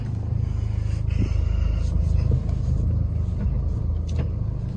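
BMW's 3.0-litre engine running steadily, a low even hum heard from inside the cabin.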